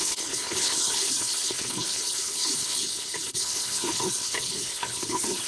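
Sliced onions sizzling in hot oil in a clay pot, stirred with a wooden spoon that scrapes and knocks against the pot. The sizzle is a steady hiss that cuts off suddenly at the end.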